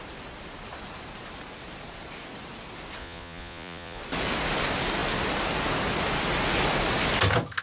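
Steady rain hissing, jumping to a much louder downpour about four seconds in and cutting off abruptly at the end.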